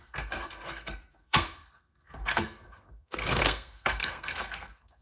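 Tarot cards being shuffled by hand: a string of papery rustles and card slaps, with a sharp tap about a second in and a longer riffle near the middle.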